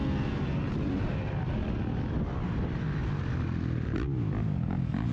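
Motocross bike engine running hard under throttle while ridden over a dirt track, its note rising and falling with the throttle, mixed with wind noise on the onboard camera.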